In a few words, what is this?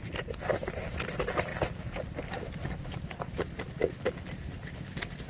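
clicks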